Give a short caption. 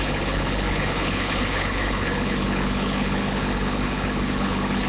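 Kubota B2601 compact tractor's three-cylinder diesel engine idling steadily.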